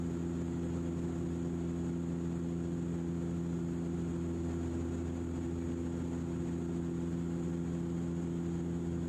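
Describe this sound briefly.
Cabin drone of a De Havilland Canada Dash 8-400 in cruise flight: its two Pratt & Whitney PW150A turboprops and propellers give a steady low hum made of several fixed tones, with a thin high tone above, heard from inside the passenger cabin.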